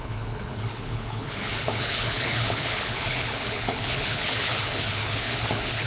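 Onion, garlic-ginger and tomato masala sizzling in oil in a kadai as it is fried down until soft. The hiss grows louder about one and a half seconds in. A few light ticks from the spatula stirring the masala are heard in it.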